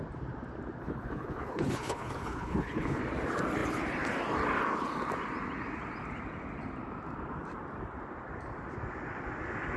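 A distant engine's rushing noise passing by, swelling to its loudest about three and a half to four and a half seconds in and then slowly fading, over low wind rumble on the microphone. There are a couple of short handling clicks near the start.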